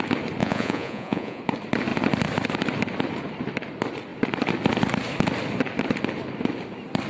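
Aerial fireworks display: a dense, continuous barrage of bangs and crackling from shells bursting in rapid succession.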